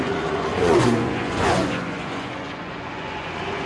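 Race cars passing by at speed, each engine note dropping in pitch as it goes past; several pass in quick succession over a steady background of engine noise.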